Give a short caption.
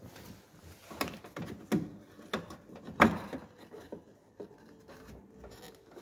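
Handling noise from wiring being worked through a van's rear door frame: scattered clicks, rustles and knocks.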